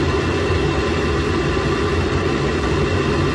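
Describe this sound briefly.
Space Shuttle solid rocket booster still burning during ascent, heard through its own onboard camera microphone: a steady loud roar with a few faint steady high tones riding on it.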